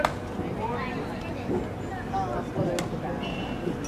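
A pitched baseball popping into the catcher's mitt about a quarter second in, one sharp pop, with voices in the background. Another sharp click comes about three seconds in.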